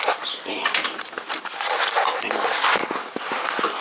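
Handling and movement noise: scattered clicks, knocks and rustling, with one sharp click a little past halfway.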